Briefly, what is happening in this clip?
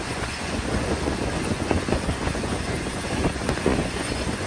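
Passenger train running on the track, heard from on board: steady rumble and irregular rattling clatter of wheels and carriage, with wind noise.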